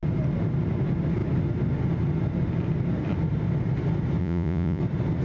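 Boeing 777-200 cabin noise heard from a window seat during the landing approach with flaps extended: a steady, deep rumble of engines and airflow that starts abruptly about a quarter second in.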